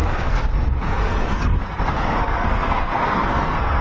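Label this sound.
engine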